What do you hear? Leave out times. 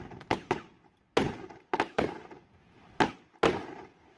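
Professional display fireworks going off: a rapid series of sharp bangs from shells and multi-shot bursts.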